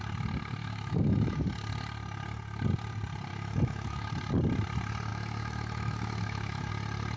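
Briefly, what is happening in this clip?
Swaraj 855 FE tractor's three-cylinder diesel engine running steadily under load as it pulls a cultivator through the soil.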